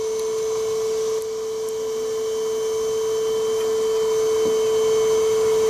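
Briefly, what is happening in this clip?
Bee vacuum running steadily as it sucks honeybees off a swarm's comb: a constant motor hum with a fainter high whine, dipping slightly in level a couple of times.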